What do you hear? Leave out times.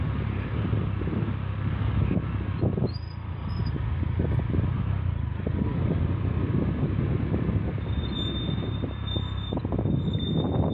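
Wind buffeting the camera's microphone outdoors, a loud, steady, rough noise.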